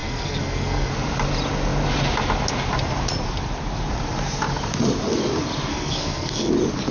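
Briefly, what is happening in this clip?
Car interior noise from a car moving slowly: a low steady engine and road hum.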